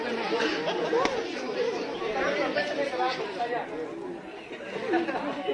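Overlapping chatter of many people talking at once, no single voice standing out. A single sharp click a little over a second in.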